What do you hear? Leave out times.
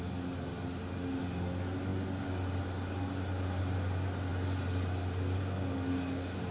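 A steady low hum.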